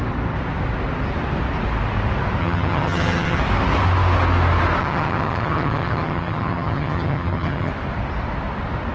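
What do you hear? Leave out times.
Street traffic.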